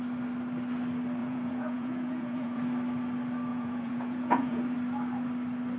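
A steady low hum, one unbroken tone, with a single sharp click about two-thirds of the way through.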